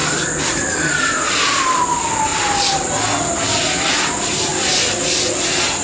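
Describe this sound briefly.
A cloth being rubbed over freshly glued vinyl flooring, under a steady hiss.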